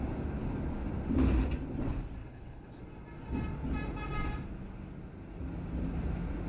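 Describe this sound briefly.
Steady rumble and road noise inside a moving city bus, with rattles and a few sharp knocks and clatters as it runs over the road.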